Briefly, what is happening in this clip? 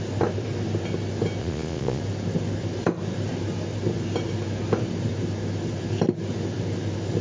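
Cleaver chopping chayote: irregular knocks of the blade, over a steady low hum.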